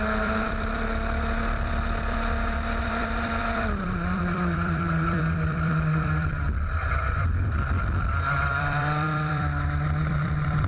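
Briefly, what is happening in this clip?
ROK 125cc two-stroke kart engine at racing speed.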